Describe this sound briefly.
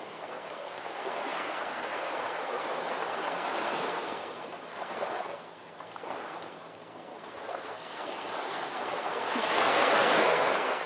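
Ocean surf on a beach: a continuous wash of waves.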